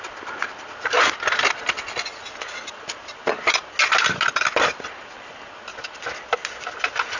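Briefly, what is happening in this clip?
Small metal parts of a toy tractor clicking, scraping and clattering as they are pried loose with a screwdriver and handled on a workbench, in irregular bursts with short pauses between.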